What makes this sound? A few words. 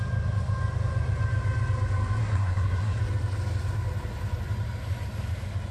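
freight train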